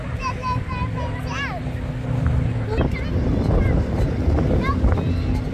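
Windy lakeside beach sound: wind rumbling on the microphone, with children's high-pitched voices calling out a few times in the background.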